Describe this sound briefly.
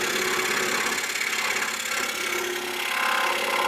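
Excalibur scroll saw running steadily, its number 3 reverse-tooth blade cutting through a wooden board.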